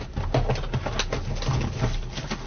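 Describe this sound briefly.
Plastic shrink wrap crinkling and cardboard being handled as a sealed trading-card hobby box is unwrapped and opened, with its foil-wrapped packs set down on a table mat. Irregular crackles and rustles with scattered sharp knocks.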